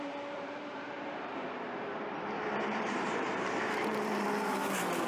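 A pack of GT3 race cars, among them Mercedes-AMG GT3s and a BMW M6 GT3, running under power with several engine notes heard at once. One note falls away early on; from about halfway the sound grows steadily louder as the cars draw nearer.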